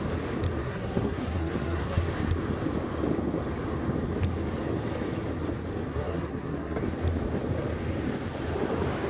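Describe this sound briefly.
Steady wind rush on the microphone of a camera riding on a moving road bicycle, with low road noise underneath.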